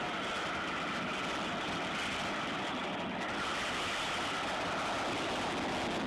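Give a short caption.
Motorcycle engines running very loud and without a break, so loud that the phone microphone overloads into a steady, distorted din.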